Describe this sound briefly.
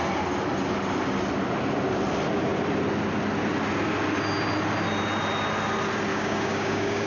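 Fully loaded truck's diesel engine running steadily at low speed as it creeps round a tight hairpin bend.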